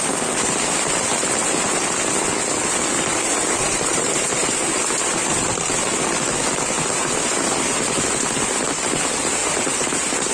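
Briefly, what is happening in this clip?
Rain falling steadily, a dense, even hiss of drops landing on wet ground and surfaces.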